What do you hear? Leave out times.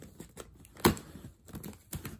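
Utility knife slitting packing tape along the seam of a cardboard shipping box, with scratchy cutting and a few sharp knocks against the box.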